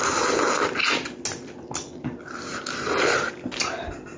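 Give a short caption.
Boiled crawfish being peeled and eaten: irregular cracking, tearing and crunching of the shells as they are pulled apart by hand, in short bursts.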